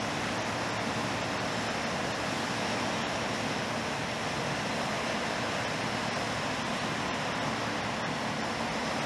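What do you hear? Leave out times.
New Holland CR1090 combine harvester running while it harvests oilseed rape: a loud, steady rushing drone of engine and threshing machinery.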